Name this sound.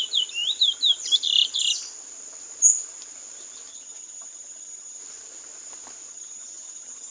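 songbird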